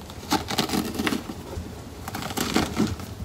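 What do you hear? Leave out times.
A metal spoon scraping the seeds and stringy pulp out of a halved raw spaghetti squash.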